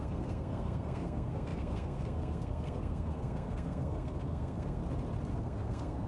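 Steady road and engine noise heard inside a moving car's cabin, a low rumble that holds even throughout.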